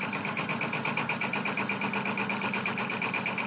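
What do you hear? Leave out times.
Workshop machine running steadily with a fast, even rattle and a high whine, dipping briefly a few times.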